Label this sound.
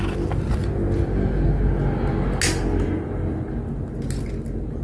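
plastic packet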